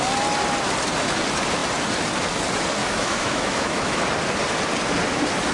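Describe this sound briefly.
Steady, loud roar of a tsunami surge: churning floodwater carrying wrecked houses and debris.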